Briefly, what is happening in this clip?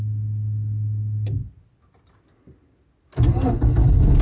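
Car engine idling with a steady low hum.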